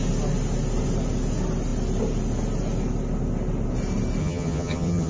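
Inside a NefAZ 5299 city bus standing or creeping: a low steady engine drone under a steady high hiss of air. The hiss breaks off briefly about three seconds in and then returns, and a faint steady high tone joins about three and a half seconds in.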